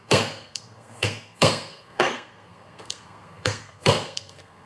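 Mallet striking a leatherworking tool held upright on leather suspenders: about seven sharp knocks at an uneven pace, two of them fainter.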